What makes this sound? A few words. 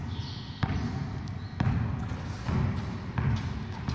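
basketball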